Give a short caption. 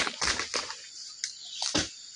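Dry oil palm fronds and leaf litter rustling and crackling in irregular bursts as they are dragged, broken and stepped on around the trunk base, with a few sharp cracks.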